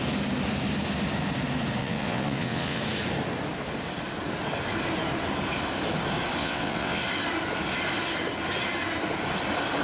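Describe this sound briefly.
Locomotive-hauled container freight train passing at speed.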